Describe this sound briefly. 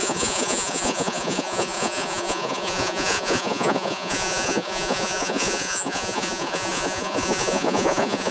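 Wood lathe turning a log blank while a hand-held turning tool cuts into the spinning wood.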